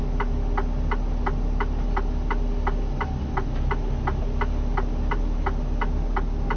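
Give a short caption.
Inside a Mercedes Actros SLT truck cab, the straight-six diesel engine runs low and steady at slow manoeuvring speed. A rapid, even ticking from the cab keeps on over the engine sound throughout.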